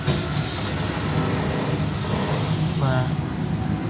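1995 SsangYong's engine idling steadily, a low even hum heard from beneath the vehicle.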